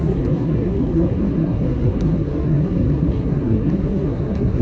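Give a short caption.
Airbus A320 engines at low taxi thrust, heard inside the cabin: a steady low hum with a constant drone.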